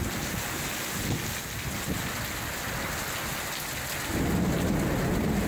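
Heavy rain pouring down in a thunderstorm, with thunder rumbling underneath; the rumble grows louder about four seconds in.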